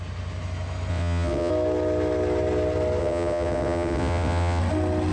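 ACE F40PH-3C diesel locomotive sounding its multi-chime air horn for a grade crossing as the train departs. A blast cuts off just after the start, a long blast comes from about one and a half seconds in, and a short one comes near the end, over the train's steady low rumble.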